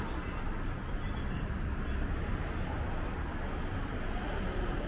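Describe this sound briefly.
City street ambience: a steady rumble of road traffic with faint voices in the background.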